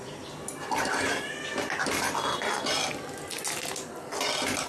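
Steel ladle stirring tomato rasam in an aluminium kadai, clinking and scraping metal on metal in several bursts from about a second in, with short squeaks.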